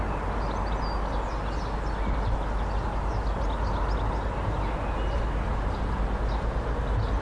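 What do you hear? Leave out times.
A CrossCountry Voyager diesel multiple unit approaching slowly.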